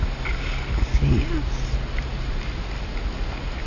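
Water lapping against a paddleboard hull as it is paddled through choppy water, over a steady low rumble, with a short vocal sound about a second in.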